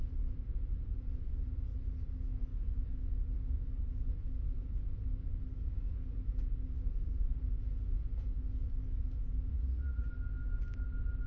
Soundscapes > Other
250710 11h11 TLS Carcasonne
Subject : Traveling from TLS to Carcassonne. Didn't record the entire travel as I was interviewed mid way (why do people fraud? Why should people pay the train?) Date YMD : 2025 July 10. Location : In train Occitanie France. Soundman OKM 1 Weather : Processing : Trimmed in Audacity.